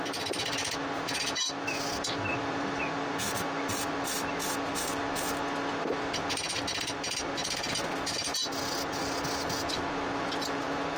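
Steel wire brush scrubbing metal in short scratchy bursts, several times, over a steady hum.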